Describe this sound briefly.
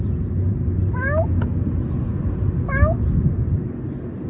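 Cat meowing again and again, a dozen or so short calls that slide up or down in pitch, over a steady low background rumble with a few sharp clicks.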